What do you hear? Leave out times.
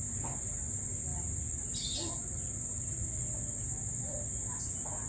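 Steady high-pitched shrilling of insects, such as crickets, running on without a break. Faint short chirps are scattered over it.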